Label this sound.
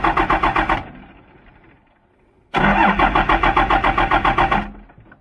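diesel engine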